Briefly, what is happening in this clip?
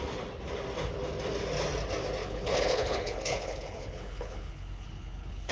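Steady low rumble of vehicle engines.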